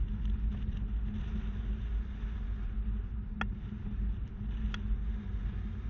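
2020 Mitsubishi Outlander Sport driving slowly through a slalom, heard from behind at the hitch: a steady low engine and tyre rumble. Two short clicks come about three seconds in and again a little over a second later.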